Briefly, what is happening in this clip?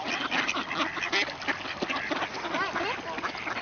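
A large flock of mallard ducks quacking, many short calls overlapping without a break.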